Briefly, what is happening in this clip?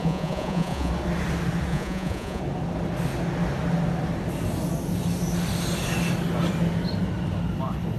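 Toronto subway train at the station, a steady electrical hum running under everything.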